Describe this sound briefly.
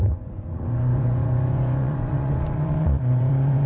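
BMW M5 (F90) 4.4-litre twin-turbo V8 exhaust while driving. The engine note climbs with the revs and drops back again and again, with short breaks between pulls.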